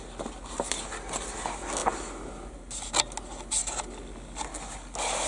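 Paper instruction booklet being handled: faint rustling of the pages with scattered soft clicks, and a longer swish of paper about four and a half seconds in.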